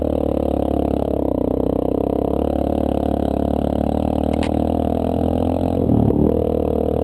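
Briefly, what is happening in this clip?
A 2009 Honda CRF230L's single-cylinder four-stroke engine running under way on a dirt trail, its note rising and falling with the throttle.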